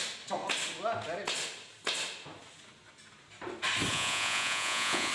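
A handheld electric power tool starts about three and a half seconds in and then runs steadily at full speed with a faint whine. Before it starts there are a few knocks on the workbench and some voices.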